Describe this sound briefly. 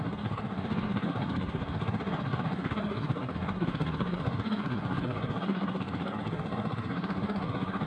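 Outrigger fishing boat's engine running steadily under way, a loud, fast, even beat.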